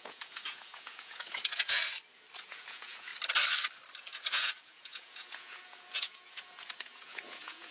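Fast-forwarded sound of hand tools at a truck's headlight mount: rapid metallic clicks and rattles of a socket wrench on the bolts, with a few short hissy bursts.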